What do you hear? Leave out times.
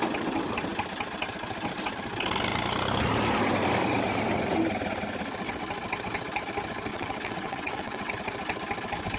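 Engine of a Vietnamese xe cày farm truck running steadily with a fast ticking beat.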